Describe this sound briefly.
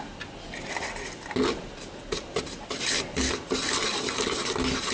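A flat wooden stick stirring and scraping round a plastic candy-kit tray, with scattered taps, mixing powder and water into a thick gel.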